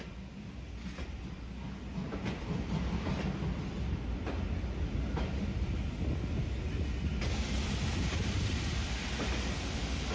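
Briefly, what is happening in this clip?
Railway carriages rolling past as a steam-hauled train pulls away.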